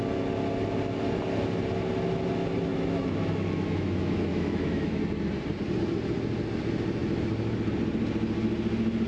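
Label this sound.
motorcycle engine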